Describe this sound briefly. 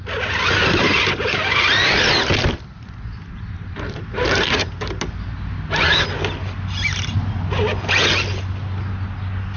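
Redcat Gen8 scale RC rock crawler's electric drivetrain whirring as it creeps over rocks, with many sharp clicks and scrapes of tyres and chassis on stone.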